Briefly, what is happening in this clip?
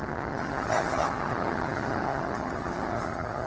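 Steady road traffic noise, with a few short knocks and scrapes.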